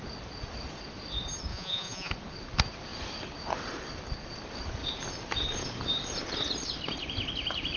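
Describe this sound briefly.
Outdoor field ambience: an insect chirps steadily in a rapid, even pulse, with short bird calls now and then and two sharp clicks.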